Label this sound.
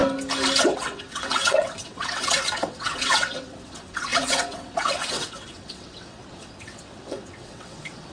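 water splashing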